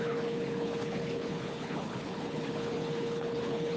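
Cabin noise inside an Embraer E175 regional jet taxiing: a steady, even rumble from its turbofan engines at low power, with one constant mid-pitched whine running through it.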